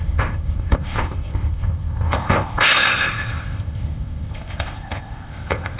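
Paper template and thin brass sheet being handled: a few light scraping strokes of a knife blade on paper, a sharp click, then a short, crisp rattling rustle about two and a half seconds in, and small taps near the end.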